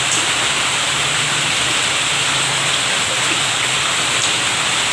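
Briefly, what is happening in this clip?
Steady rain falling on palm fronds and garden foliage: an even hiss with a few sharper drop ticks now and then.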